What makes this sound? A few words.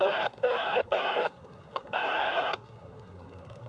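train horn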